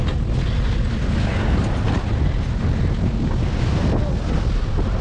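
Wind buffeting the microphone: a steady, loud low rumble of wind noise.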